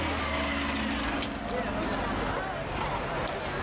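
City transit bus driving past close by, its engine's low hum fading about a second in, with other street traffic going by.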